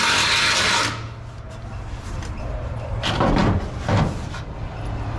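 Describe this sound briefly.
Cordless drill running, its bit reaming out a pre-drilled hole in the truck's sheet metal to enlarge it for the bolt.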